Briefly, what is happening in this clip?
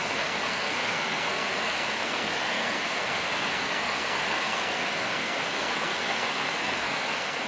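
Mountain stream rushing and splashing over boulders in a steady roar of water.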